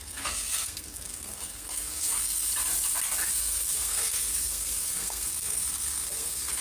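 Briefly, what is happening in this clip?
Stir-frying in a steel wok: a metal spatula scrapes and clacks against the pan while vegetables sizzle in hot oil.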